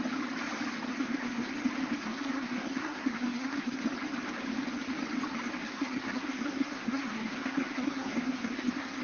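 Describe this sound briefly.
Shallow, rocky mountain stream flowing steadily, water rushing and splashing over stones.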